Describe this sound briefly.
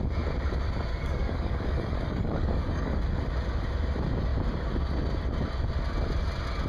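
Diesel-electric freight locomotives idling: a steady, low engine rumble that holds even throughout.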